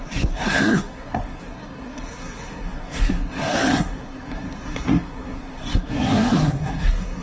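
Knife slicing okra pods lengthwise on a bamboo cutting board: three longer drawn strokes of the blade through the pods, with four sharp knocks of the knife on the board between them.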